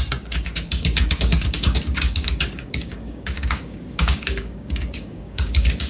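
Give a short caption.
Typing on a computer keyboard.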